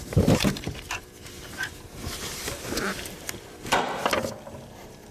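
Hand-tool handling sounds at the timing belt tensioner as its locking pin is pulled: a few knocks and rubbing sounds about half a second in, small clicks, and one sharp click about three and a half seconds in.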